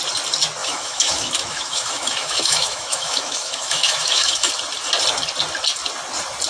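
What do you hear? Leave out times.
Sea water lapping and splashing against the hull of an outrigger boat.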